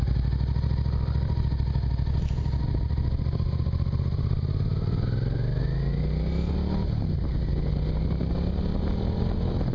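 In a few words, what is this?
motorcycle engine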